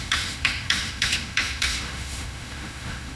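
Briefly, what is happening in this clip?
Chalk writing on a blackboard.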